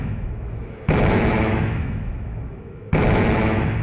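Two heavy booming impacts, about a second and three seconds in, each hitting suddenly and dying away slowly with a low ringing tone; the tail of an earlier boom fades out at the start.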